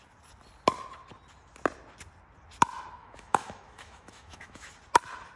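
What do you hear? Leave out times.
Pickleball rally: the hollow plastic ball pops off paddles and bounces on the hard court.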